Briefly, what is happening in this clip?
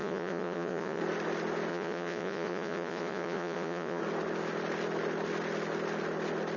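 Yamaha XTZ125's single-cylinder four-stroke engine running at a steady cruising speed, with a steady rush of wind and road noise over it.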